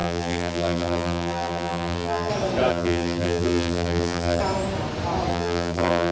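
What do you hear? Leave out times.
Electric 1/10-scale RC cars racing on a carpet track, their motors whining in short rising and falling glides as they accelerate and brake, over the background chatter of a crowded hall.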